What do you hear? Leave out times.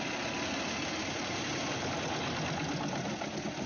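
A machine's engine running steadily for the whole stretch, loud and even, with a faint steady whine above the noise.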